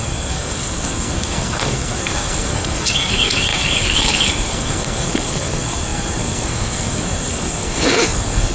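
Outdoor summer ambience: a steady high-pitched insect drone, with a bird's quick run of chirps about three seconds in, a few faint clicks, and a short rough noise near the end.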